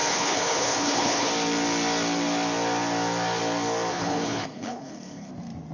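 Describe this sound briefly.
A car doing a long burnout: its engine is held at high revs while the rear tyres spin on the line.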